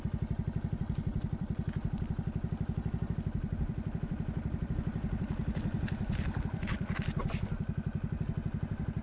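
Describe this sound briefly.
Motorcycle engine running steadily at low speed as the bike is ridden over rough, cracked ground.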